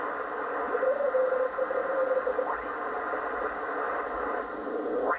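Single-sideband receiver static hissing from a Yaesu FT-710 transceiver as its dial is tuned down through the 60-metre band. A steady whistle sounds for about two seconds, and two quick rising whistles come near the middle and near the end as the tuning sweeps past carriers.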